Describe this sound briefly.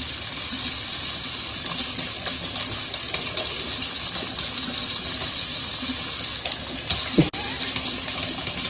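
Kitchen faucet running, a steady thin stream of water pouring and splashing into the sink basin.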